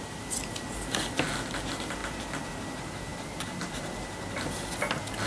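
Coloured pencil scratching on paper in short, irregular strokes as an eye is shaded in; faint.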